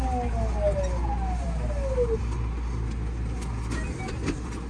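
JR West 207 series 1000 electric train heard from the driver's cab as it pulls away from a station. Several whine tones from the motor drive fall in pitch over the first two seconds above a steady low rumble, then a few sharp clicks from the wheels come about four seconds in.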